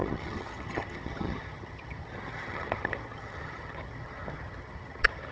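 Water of a shallow gravel stream lapping and trickling close to the microphone, with small splashes scattered through it. A single sharp click sounds near the end.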